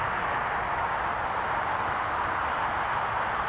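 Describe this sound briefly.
Steady rushing noise from a Boeing 747-400F's four jet engines running at taxi power as the freighter rolls along the taxiway.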